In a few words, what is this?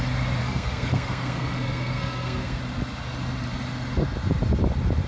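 backup alarm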